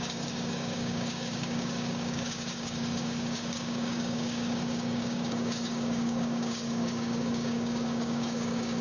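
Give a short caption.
Agrinova AS10 self-propelled leaf vacuum running steadily, a constant engine hum under a rushing, crackling hiss of dry leaves being sucked up through its nozzle.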